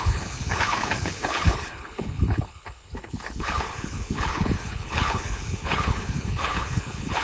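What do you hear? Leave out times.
Airless paint sprayer spraying lacquer onto a pine door.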